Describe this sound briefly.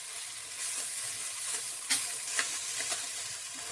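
Onions, tomatoes and ginger-garlic paste sizzling in hot oil in an earthen clay pot, being fried until the raw ginger-garlic smell cooks off.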